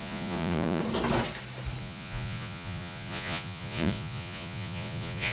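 Kitchen cupboard being opened and shut and things handled inside it: two sharp knocks about a second and a half and three and a half seconds in, with a few lighter clicks, over a steady low hum.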